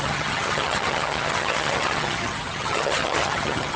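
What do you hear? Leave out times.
Small sea waves breaking and washing up a beach shore.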